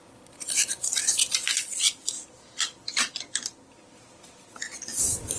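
Cardboard and paper packaging being handled: a cluster of crisp crackles and sharp clicks from about half a second in until about three and a half seconds in. Near the end comes a softer sliding scrape as the box's inner lid is lifted.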